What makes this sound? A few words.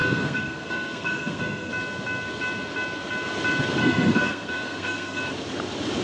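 train horn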